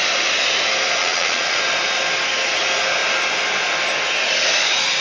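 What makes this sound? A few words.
hair dryer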